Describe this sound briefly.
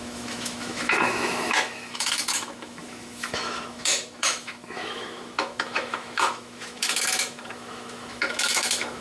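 Torque wrench ratcheting in short bursts, with sharp metallic clicks, as the oil pump's bolts are tightened down to the set torque. The bursts come about a dozen times, with short pauses between.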